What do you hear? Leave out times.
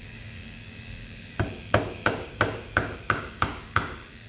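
Conner CP30544 hard drive running with a steady high whine from its spinning platters.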